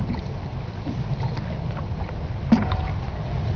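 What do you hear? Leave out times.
Open canoe being paddled: water splashing and dripping with the paddle strokes and light knocks on the hull, over a steady low rumble.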